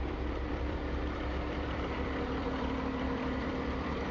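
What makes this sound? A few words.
truck engine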